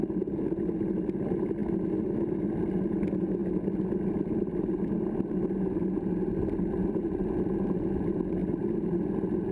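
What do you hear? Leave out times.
Benelli TNT 125's single-cylinder four-stroke engine running steadily as the motorcycle rides along a rough track.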